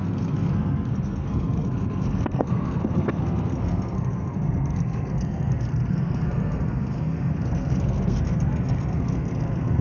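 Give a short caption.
Steady low rumble of road and engine noise inside a moving car.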